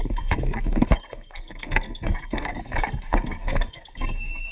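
Irregular knocks and clattering of footsteps and rifle-and-gear handling against a body-worn camera as the wearer moves, with a low buffeting rumble on the microphone. Near the end a short, steady high whistle-like tone sounds.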